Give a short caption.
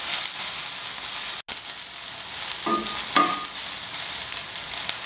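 Soaked soya chunks sizzling as they fry in hot oil in an iron pan, stirred with a steel spoon.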